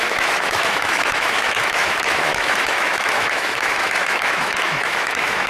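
Audience applauding: a steady spell of many hands clapping.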